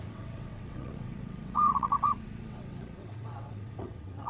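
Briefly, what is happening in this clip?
Zebra dove (perkutut) cooing.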